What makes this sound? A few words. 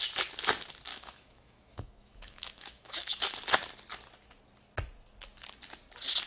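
card pack wrapper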